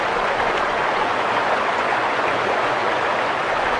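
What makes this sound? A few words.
wind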